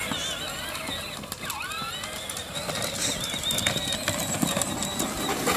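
Battery-powered John Deere ride-on toy tractor driving over dry stubble: a steady high electric-motor and gear whine over rough rolling and crackling from the wheels.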